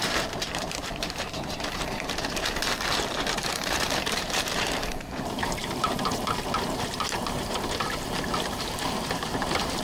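Breaded crappie fillets sizzling and crackling as they deep-fry in hot oil, in a fry basket in an aluminum stockpot.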